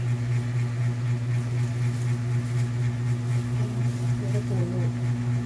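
Steady low hum with a few evenly spaced higher tones, unchanging throughout, with faint voices in the background about three and a half seconds in.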